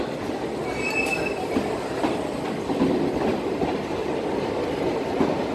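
Passenger coaches of a departing express train rolling past a platform, with a steady noise of wheels on rails. A brief high wheel squeal comes about a second in.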